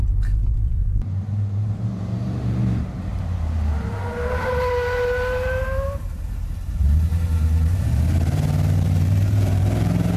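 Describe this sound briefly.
Lifted Dodge Ram pickup driving on a street, its engine revving up and down through repeated runs and stops.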